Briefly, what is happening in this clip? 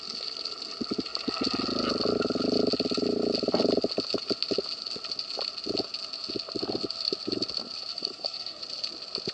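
Underwater sound picked up through an action camera's waterproof housing: water rushing and swirling with a steady hiss, broken by scattered knocks and clicks.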